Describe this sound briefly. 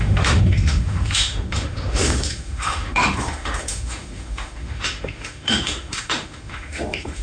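Spoons and chopsticks clinking and scraping against a metal pan and bowls while eating fried rice, with many short sharp clicks, a few of them ringing briefly, along with eating and chewing sounds.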